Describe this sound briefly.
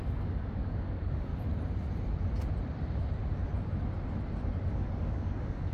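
A steady low outdoor rumble of city ambience, even in level throughout.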